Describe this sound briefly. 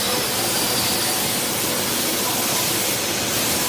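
Industrial chiller and dehumidifier running: a steady rush of fan and airflow noise with a faint machine hum in it.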